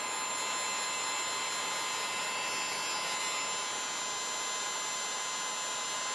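Electric heat gun running steadily, blowing hot air onto clear heat-shrink tubing over a soldered wire splice to shrink it; a constant airflow hiss with a thin steady whine.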